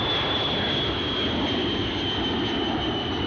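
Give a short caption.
B-52H Stratofortress's eight TF33 turbofan engines at high power as the bomber rolls fast down the runway and passes.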